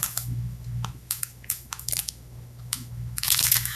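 Plastic-and-card bookmark packaging crinkling as it is handled, in faint scattered crackles with a denser run of them near the end.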